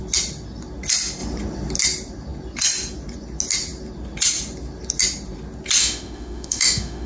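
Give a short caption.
Spyderco Shaman folding knife with titanium scales being snapped open and shut over and over by hand.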